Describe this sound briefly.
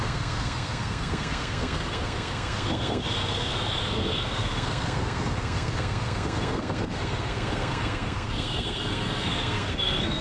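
Motorbike riding through town traffic.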